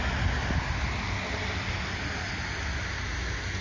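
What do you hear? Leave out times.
Park fountain jet spraying and splashing into its pond: a steady hiss of falling water.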